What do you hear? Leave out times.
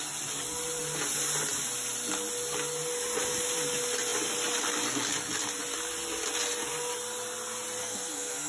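Upright bagless vacuum cleaner running on carpet and sucking up bottle caps, buttons, coins and rice, which rattle and crunch loudly as they are drawn into the machine. The motor's pitch wavers as the load changes, with frequent sharp clicks of hard objects hitting inside.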